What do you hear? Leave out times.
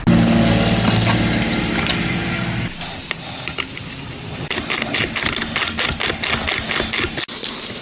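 Hand tools working on a metal pulley and shaft.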